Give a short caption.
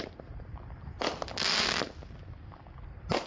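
A 200-gram consumer firework cake firing its crackling comets.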